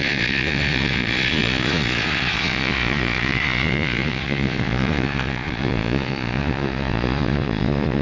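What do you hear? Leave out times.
The four turbofan engines of a BAe Avro RJ85 running at low taxi power: a steady high whine over a low rumble.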